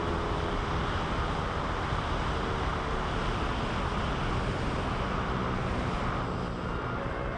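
Motorcycle engine running steadily at cruising speed, fed by a newly fitted Koso 30 mm flat-slide carburetor, heard from the rider's seat with a steady rush of wind and road noise over it.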